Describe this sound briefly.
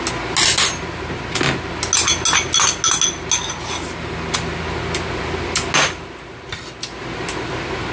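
Thin metal chopsticks clinking and scraping against a bowl in quick runs of taps.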